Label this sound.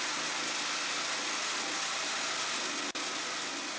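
jigsaw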